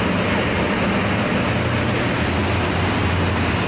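Loud, steady machinery noise: an even hiss over a low hum that does not change.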